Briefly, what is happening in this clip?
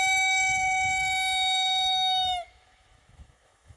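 One long horn blast.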